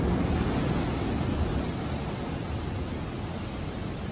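Heavy ocean surf: large waves breaking and rushing up a sand beach, a steady rush of noise that slowly dies down.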